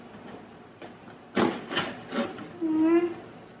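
Cardboard flaps of a pet carrier box being pulled open, with three sharp snaps about halfway through as the flaps come free. Near the end a girl lets out a short drawn-out vocal sound.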